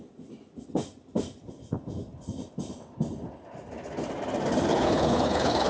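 Train wheels clicking over rail joints, heard through an open carriage window. From about three and a half seconds in, a loud rush and rumble builds as the train runs close alongside a Class 1400 diesel locomotive on the next track, fading right at the end.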